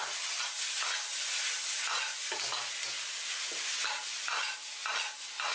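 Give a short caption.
Blanched long beans and minced pork stir-frying in a wok over high heat: a steady sizzle, with the spatula scraping and tossing the beans in quick repeated strokes.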